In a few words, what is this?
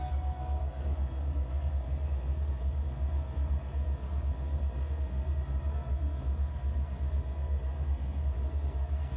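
locomotive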